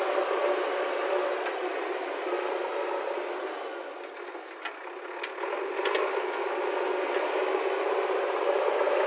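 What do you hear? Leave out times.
JCB 3DX backhoe loader's diesel engine running steadily as the machine works loose earth with its front loader bucket.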